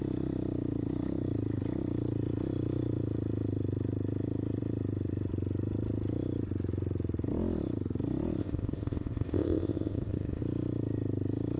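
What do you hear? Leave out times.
2009 Honda CRF250R's single-cylinder four-stroke engine running steadily while riding trail.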